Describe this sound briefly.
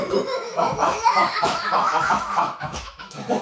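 People laughing hard, a toddler's laughter among them.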